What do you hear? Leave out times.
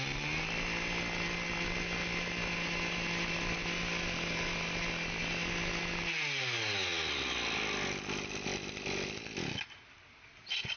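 Mitsubishi TL26 brush cutter's 26cc two-stroke engine idling.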